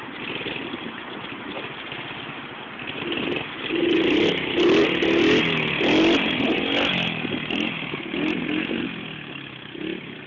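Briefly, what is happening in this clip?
A 110cc semi-automatic pit bike's small single-cylinder four-stroke engine revs and runs as the bike is ridden about. Its pitch rises and falls with the throttle, and it is loudest in two spells.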